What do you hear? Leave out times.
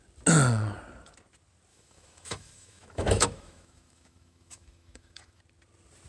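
Driver's door of a 1998 Ford F-150 being unlatched and swung open: a few short clicks.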